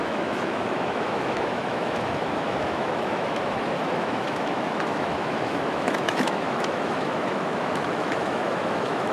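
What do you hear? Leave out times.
Steady rush of water from a waterfall and its rapids, an even, unbroken noise. A few sharp clicks sound over it.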